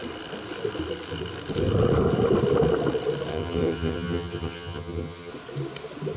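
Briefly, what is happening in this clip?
Scuba diver breathing underwater through a regulator.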